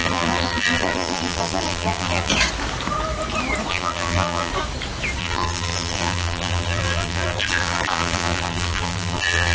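Chickens clucking faintly, with scattered sharp clicks and knocks, the loudest a little after seven and a half seconds in.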